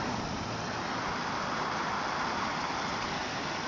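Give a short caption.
Shallow creek water running over rocks, a steady rushing sound, with wind on the microphone.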